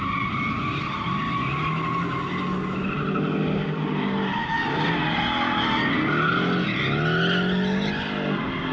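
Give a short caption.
Two BMW cars drifting: their engines rev up and drop back again and again, with tyres skidding and squealing.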